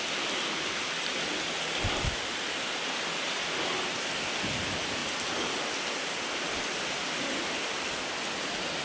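Steady rush of spring water running through the cave, an even hiss. Two brief low thumps come about two seconds in, and a softer one a little later.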